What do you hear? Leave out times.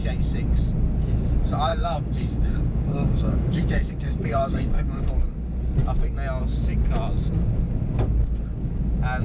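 Steady low rumble of engine and road noise inside a moving car's cabin, under ongoing conversation.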